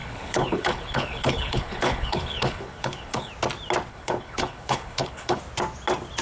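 Stone pestle pounding garlic and chilies in a stone mortar: a steady run of sharp knocks, about three a second, starting under half a second in.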